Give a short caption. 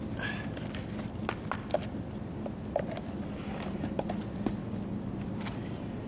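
Gear being handled and feet shifting in snow.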